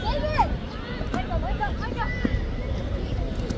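High-pitched shouts and calls of young football players, several voices overlapping across the pitch, over a steady low rumble.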